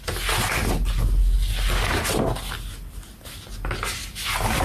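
Stiff sheets of tea-and-coffee-dyed paper rustling and sliding against one another as they are handled and turned over, in several short rustles.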